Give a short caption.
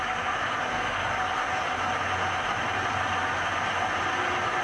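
CNC milling machine spindle running at about 1000 RPM while an end mill cuts a slot along a wooden board as the table feeds under power.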